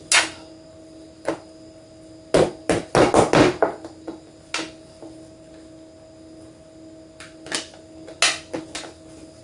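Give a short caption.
Plastic bench scraper chopping dough, its edge knocking on the table in a string of sharp separate clicks.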